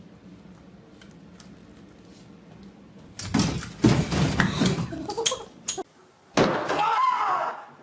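A crash and clatter: a run of sharp knocks over about two seconds as a person stumbles into classroom furniture. After a short pause, a wavering cry follows near the end.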